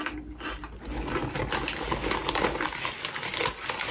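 Lay's Limón potato chip bag crinkling and crackling as it is handled, in many quick irregular crackles.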